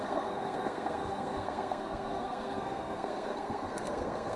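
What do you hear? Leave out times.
Electric scooter on the move: steady tyre and road noise with a faint motor whine that drifts up and down with speed. Occasional short knocks and rattles come from the frame going over bumps.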